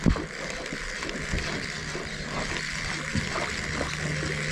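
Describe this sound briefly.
Handling noise from fishing gear.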